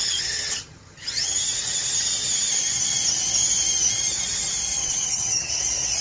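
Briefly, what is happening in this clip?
Small electric gear motors of a radio-controlled Bruder toy mini excavator whining at high pitch, the pitch wavering with motor speed as the tracks and arm are driven.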